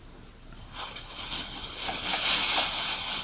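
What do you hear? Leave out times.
A cotton swab wet with fungus-removal solution is being rubbed over a camera lens's rear glass element, making a soft scratchy hiss.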